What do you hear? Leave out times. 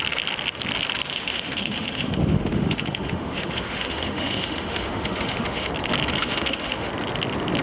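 Gusting wind noise on a bicycle-mounted camera's microphone, over the rumble of the bike's tyres rolling on the path and road. The noise swells and dips unevenly throughout.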